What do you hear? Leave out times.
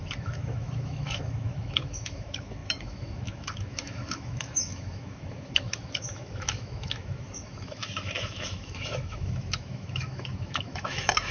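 A person eating with chopsticks: close-up chewing with many small, irregular clicks of the chopsticks against a plate.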